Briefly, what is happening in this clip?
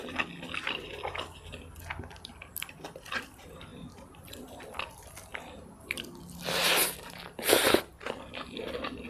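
Close-miked eating: chewing and biting on fried rice vermicelli with crunchy bean sprouts and peanut sauce, with wet mouth clicks and crunches.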